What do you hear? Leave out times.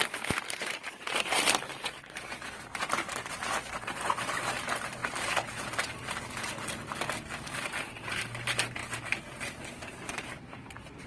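Stiff gold gele head-tie fabric crinkling and rustling as it is pleated, pulled and tucked around a head.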